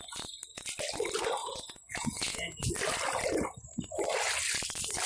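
Water splashing and dripping in irregular bursts around a canoe in shallow river water, with scattered small knocks.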